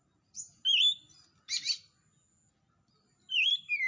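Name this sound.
magpie-robin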